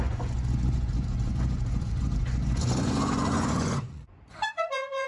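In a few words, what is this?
car engine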